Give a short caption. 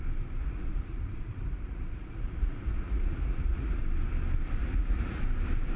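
Onboard sound of an electric RC plane in flight.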